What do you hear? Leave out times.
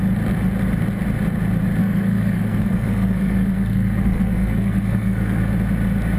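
John Deere D140 lawn tractor's V-twin engine running steadily under load, driving a front-mounted snow thrower that is blowing snow out of its chute. The engine note holds an even, unchanging hum throughout.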